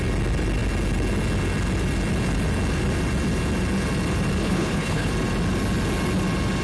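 Helicopter engines and rotor heard from inside the cabin during the approach to land: a loud, steady drone with a constant high whine over it.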